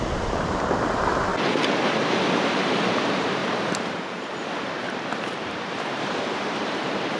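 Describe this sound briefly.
Sea surf washing against a rocky shore.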